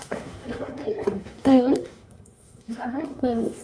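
A woman's voice in three short wordless exclamations and murmurs, with quiet gaps between.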